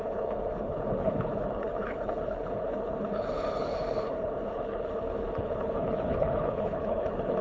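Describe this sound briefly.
Underwater recording of a scuba diver breathing.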